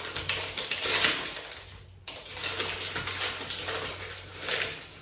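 Brown paper wrapping rustling and crinkling as it is unfolded by hand from around a plant cutting, in a string of short scratchy rustles with a brief pause about two seconds in.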